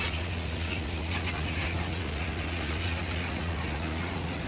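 A steady motor hum under a continuous hiss of spraying water as a car is hosed down.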